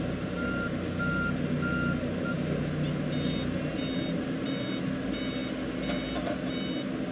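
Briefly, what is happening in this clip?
Heavy diesel construction machinery running steadily.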